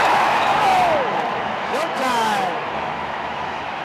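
Basketball arena crowd cheering and yelling after a basket, loudest at the start and easing off, with single shouts rising above the roar.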